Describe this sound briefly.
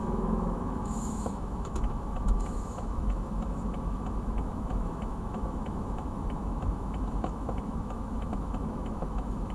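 Car cabin noise while driving: a steady low rumble of engine and road.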